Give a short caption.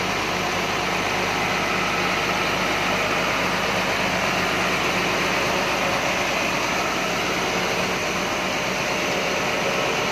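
An engine running steadily under a broad, even hiss.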